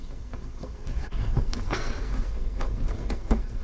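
Slotted screwdriver working a small steel screw out of a Unimat SL-1000 motor bracket: scattered light metallic clicks and scrapes.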